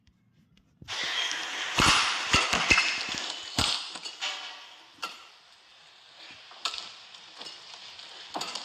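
After a second and a half of silence, badminton rackets striking a shuttlecock in a quick rally, several sharp hits close together, over arena crowd noise that rises as the point ends and then settles to a low hubbub.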